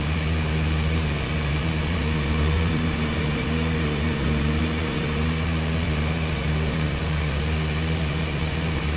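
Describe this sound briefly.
1961 Piper PA-22-108 Colt's four-cylinder Lycoming O-235 engine and propeller running steadily in level flight, heard inside the cabin.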